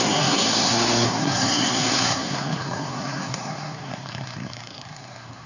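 E-Ton automatic four-stroke ATV engine revving up and down about three times during a wheelie, then fading steadily as the quad rides off down the road.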